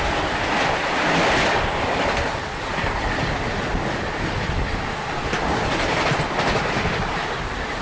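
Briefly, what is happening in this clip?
A train horn sounds and drops in pitch as an oncoming Indian passenger train with red LHB coaches rushes past on the next track.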